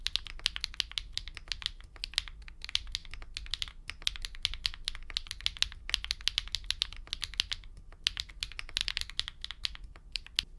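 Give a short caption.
Touch-typing on a Neo Ergo mechanical keyboard with factory-lubed HMX Cloud linear switches and GMK keycaps, the LY stems softening the bottom-out clack.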